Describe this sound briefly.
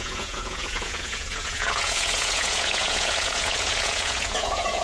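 Pieces of fish frying in hot ghee in an iron karahi.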